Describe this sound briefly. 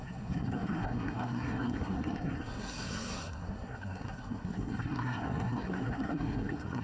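Scuba diver breathing on a regulator underwater: a short hissing inhale.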